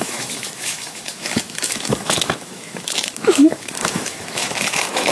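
Plastic candy wrapper crinkling and crackling in short, irregular bursts as it is opened by hand.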